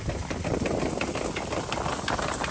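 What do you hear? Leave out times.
A car fitted with snow chains driving on a snowy road, with steady road and engine noise and wind on the microphone that swells and eases.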